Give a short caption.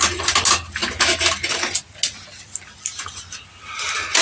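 Industrial walking-foot sewing machine stitching a leather strap: rapid needle-and-feed clatter over a steady motor hum. Two runs of stitching.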